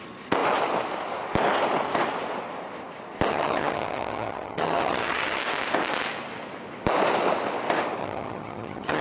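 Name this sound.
firework cake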